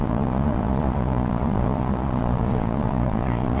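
Steady drone of a moving city bus heard from inside the cabin: engine and tyre-on-road noise running without a break.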